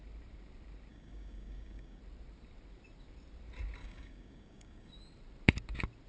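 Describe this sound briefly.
Low rumble of a zipline ride, wind buffeting and the trolley running along the cable.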